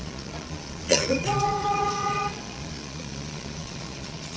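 A vehicle horn gives one steady toot of about a second, right after a sharp knock about a second in; a low steady hum runs underneath.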